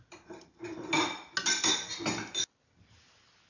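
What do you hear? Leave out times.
Metal kitchen tongs clicking and scraping against ceramic plates while food is set on them.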